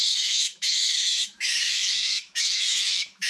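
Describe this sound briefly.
A week-old Meishan piglet squealing over and over while held up by its hind legs.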